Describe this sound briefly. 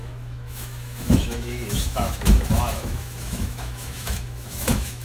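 Large cardboard box being handled and folded into shape: irregular knocks, flaps bending and cardboard rubbing, with a few louder thumps, over a steady low hum.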